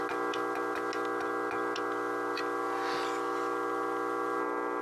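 Steady hum with many overtones from a Gonset Commander II AM transmitter on the air: power-supply hum that the owner puts down to its original, unreplaced filter capacitors. A run of irregular sharp clicks sounds over it in the first two and a half seconds.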